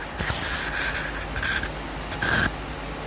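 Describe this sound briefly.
A series of short, uneven scraping and rubbing strokes on a surface.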